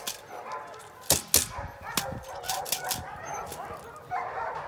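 Eight-week-old Belgian Malinois puppy giving short, high-pitched barks while tugging on a bite tug, with two sharp knocks about one and a half seconds in.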